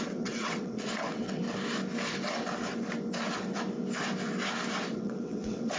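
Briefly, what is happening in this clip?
Fish chunks being rolled and pressed in dry cornmeal breading, a gritty rubbing and scraping in short, irregular strokes, over a faint steady hum.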